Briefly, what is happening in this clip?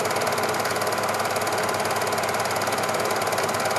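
Cine film projector running: a steady, fast mechanical clatter that does not change when the picture cuts.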